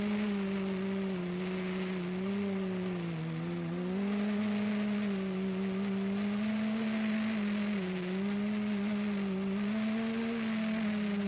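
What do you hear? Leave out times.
ETFD2 flying-disc multicopter's motors and propellers humming, heard from the camera on board.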